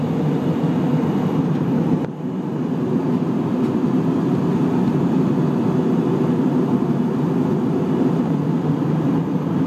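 Steady, deep cabin noise of a jet airliner in flight, engines and airflow heard from inside the passenger cabin. It dips briefly about two seconds in.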